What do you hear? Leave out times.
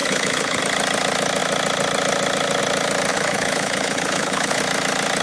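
Opel Y22DTR 2.2-litre four-cylinder turbo-diesel engine idling with a steady diesel clatter.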